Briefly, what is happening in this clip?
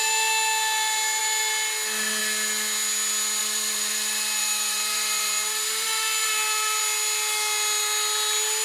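Electric power tool's motor running steadily, a high whine whose pitch sags and recovers slightly as it is loaded.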